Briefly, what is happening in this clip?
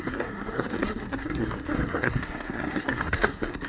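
Mountain bike riding fast down a rough trail: a steady crunch of tyres on dirt and loose stones, with frequent small knocks and rattles from the bike.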